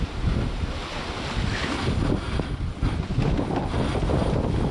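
Wind buffeting the microphone on a sailboat under way, with water splashing along the hull; the noise comes in uneven gusts.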